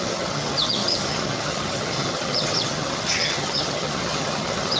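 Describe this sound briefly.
Baby chicks peeping: short, high, falling cheeps, about ten in all, some single and some in quick pairs and threes, over a steady low hiss.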